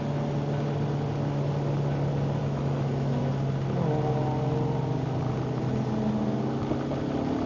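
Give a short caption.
Toyota MR2 Turbo's turbocharged four-cylinder engine heard from inside the cabin while driven on track, revving up and dropping back repeatedly through the gears.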